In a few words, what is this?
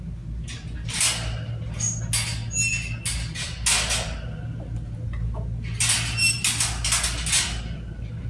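dog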